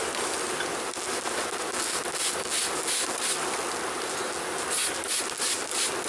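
A honeybee colony in an opened hive buzzing as a steady hum, a colony the beekeeper finds agitated. Over it come a sharp click about half a second in, then repeated short rubbing and scraping noises.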